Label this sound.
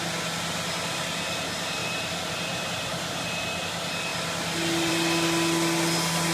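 machining center spindle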